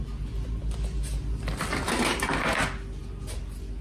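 A black audio signal cable being cut and its outer jacket stripped: a short cluster of sharp clicks and crackles between about two and three seconds in.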